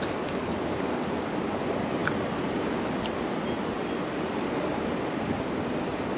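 Steady rush of river current flowing past the bank, an even noise with no breaks.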